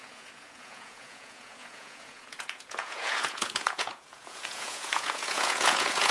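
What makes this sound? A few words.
plastic bag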